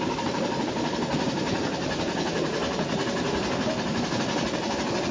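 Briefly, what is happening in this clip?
Ridable scale train running along its track, heard from aboard: a steady rattling rumble of the wheels and cars on the rails, unbroken throughout.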